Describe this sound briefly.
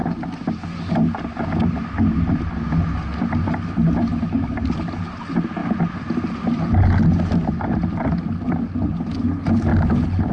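Water rushing and slapping against a small sailing catamaran's hulls as it moves through choppy waves, with wind buffeting the microphone.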